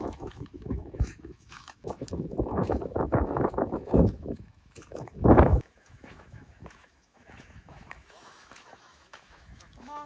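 Footsteps on a gravel path with wind buffeting the microphone in irregular gusts, loudest just before five and a half seconds in; then it drops suddenly to a faint outdoor hush.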